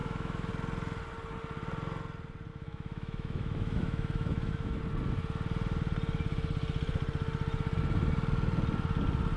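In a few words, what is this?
vehicle engine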